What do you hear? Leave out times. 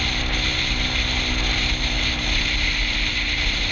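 Yamaha Cygnus 125cc scooter's single-cylinder engine running steadily at cruising speed, with a steady rush of wind and road noise from riding at speed.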